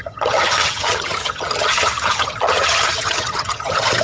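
Boots wading through shallow marsh water: irregular splashes and sloshes, several a second, as the legs churn through the water.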